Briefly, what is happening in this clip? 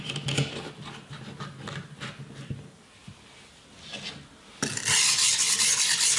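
Cheap Ikea kitchen knife sharpened by hand on the fine side of a cheap hardware-store combination water stone.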